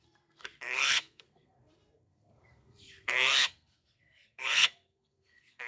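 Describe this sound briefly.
Javan myna calling.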